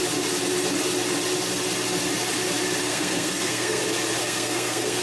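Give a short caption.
Vertical bandsaw running steadily, its blade cutting through a scrap metal bar fed by hand, with a steady motor hum under the cutting noise.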